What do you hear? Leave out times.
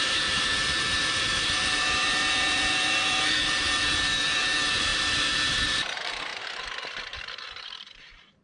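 Angle grinder with a thin cutoff wheel cutting rusted steel floor.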